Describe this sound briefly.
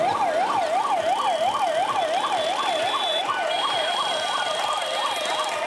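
Emergency vehicle siren on a fast yelp.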